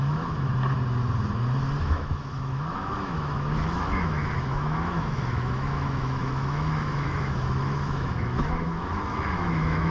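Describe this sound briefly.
Stand-up jet ski's engine running at speed over the rush of water and spray. Its pitch rises and falls with the throttle.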